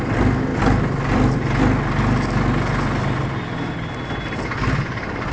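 Tractor's diesel engine running steadily at low speed as it drives, heard from the driver's seat, with a low even hum that eases off slightly near the end.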